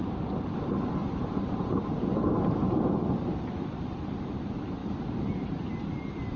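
Thunderstorm: steady heavy rain with a low rumble of thunder that swells about two seconds in and then eases off.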